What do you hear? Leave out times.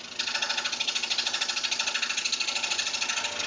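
Scroll saw running, its reciprocating blade cutting through a stack of basswood layers.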